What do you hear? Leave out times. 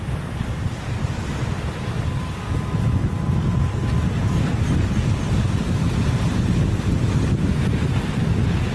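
Small ocean surf washing in at the shoreline, with wind buffeting the microphone.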